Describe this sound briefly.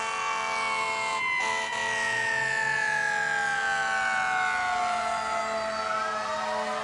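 Fire truck siren wailing: one long slow tone that sinks steadily in pitch for most of the time.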